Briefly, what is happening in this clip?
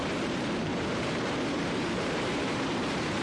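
GE J79 turbojet running at high power, heard as a steady, loud rush of exhaust noise with no change in level.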